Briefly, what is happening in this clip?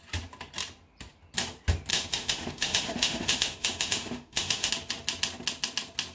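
Olympia SM2 manual portable typewriter being typed on: runs of rapid key strikes and typebar clacks, broken by short pauses.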